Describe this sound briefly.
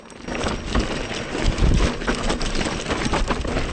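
Mountain bike descending rough dirt singletrack: tyres crunching over dirt and rocks and the bike rattling and knocking over bumps, with wind rushing on the microphone.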